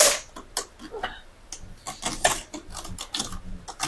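Plastic clicks and knocks from a search and rescue radar transponder (SART) being handled in its wall bracket. There is one sharp knock just after the start, then a run of irregular lighter clicks.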